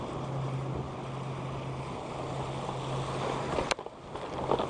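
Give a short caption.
Sea washing against a rock wall, with wind on the microphone and a steady low hum underneath.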